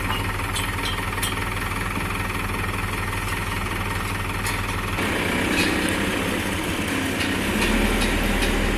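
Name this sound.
backhoe loader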